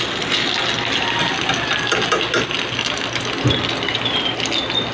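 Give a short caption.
Strips of meat in sauce sizzling in a frying pan, a steady hiss.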